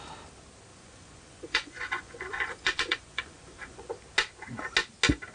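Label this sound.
wire handling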